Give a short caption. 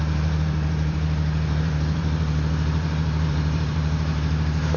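Combine harvester engine idling steadily with an even low hum, on a New Holland Clayson crawler-track rice combine.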